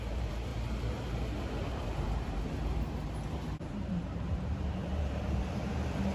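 Car engines running in busy street traffic. About halfway through the sound changes abruptly, and a deeper, steadier engine hum takes over.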